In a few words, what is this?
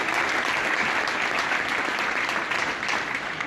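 applause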